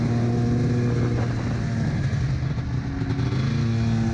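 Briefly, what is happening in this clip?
Arctic Cat F7 snowmobile's two-stroke twin engine running at trail speed through an aftermarket D&D expansion pipe and Jaws silencer can.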